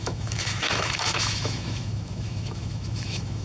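A sheet of paper rustling as it is handled and set down, a short cluster of crinkles about half a second in, over a low steady hum.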